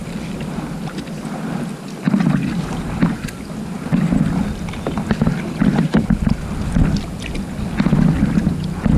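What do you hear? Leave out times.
Kayak paddling.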